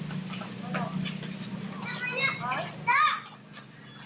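Small children's high-pitched voices calling out as they play, ending in a loud shout just after three seconds in. A steady low hum runs underneath and stops at about the same time, with a few light clicks earlier.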